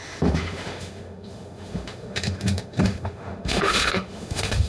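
Scattered clicks and knocks from handling things at a computer desk, with a sharp knock about half a second in and a denser run of clicks near the end.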